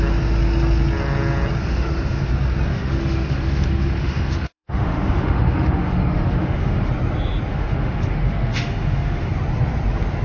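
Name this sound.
bus traffic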